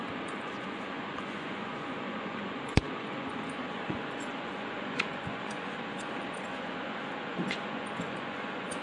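Wheat-flour dough being rolled out into a chapati on a round rolling board: scattered light taps and clicks of the rolling pin and hands on the board over a steady hiss, with one sharp knock about two and a half seconds in.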